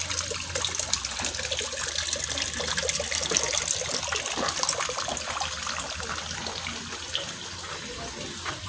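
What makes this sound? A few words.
pond water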